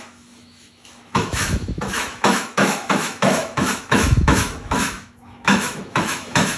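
Drywall knife scraping across wet setting-type joint compound (5-minute hot mud) on a drywall wall, in quick rhythmic strokes of about two to three a second that start about a second in, with a few dull knocks among them.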